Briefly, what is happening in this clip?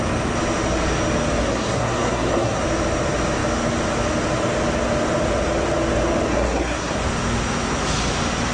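Machine-shop floor with CNC lathes and other machines running: a steady mechanical hum and hiss with several held tones.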